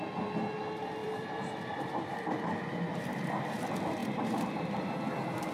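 Interior running sound of a JR Kyushu 305 series electric train's motor car under way: a steady rail rumble with a traction-motor whine that rises slowly in pitch, and a few wheel clicks.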